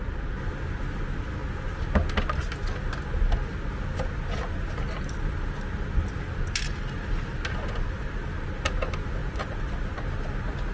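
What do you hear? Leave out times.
Scattered clicks, taps and light rattles of a screwdriver, screws and plastic housing parts being handled while a portable suction aspirator is taken apart, over a steady low hum.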